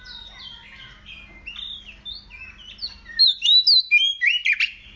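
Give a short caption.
Oriental magpie-robin singing.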